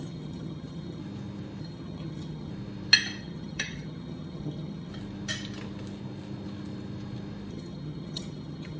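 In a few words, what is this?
cutlery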